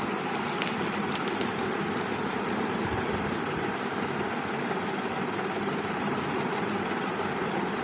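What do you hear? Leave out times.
Steady background noise with no clear pitch or rhythm.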